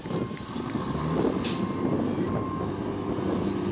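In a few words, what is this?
truck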